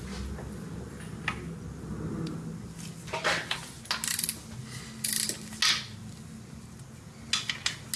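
Ratchet wrench on the crankshaft snout of a bare 5.7L HEMI block clicking as the crank is turned, with metal-on-metal clinks. There is one loud clack about five and a half seconds in.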